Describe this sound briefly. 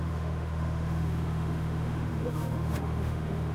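A motorboat's engine running with a steady low drone, heard from aboard the boat.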